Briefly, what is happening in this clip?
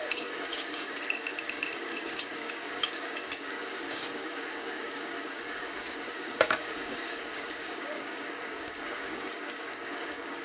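Chopped onions and garlic sizzling in hot oil in a stainless steel pan while a metal slotted spoon stirs them, with frequent sharp clicks and scrapes of the spoon against the pan.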